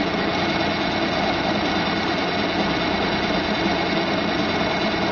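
Rotary degassing unit running steadily, its drive spinning the rotor at the higher speed: an even, unchanging mechanical noise.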